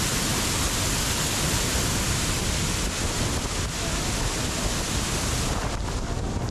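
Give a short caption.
Waterfall running steadily: a loud, even rush of falling water with no break.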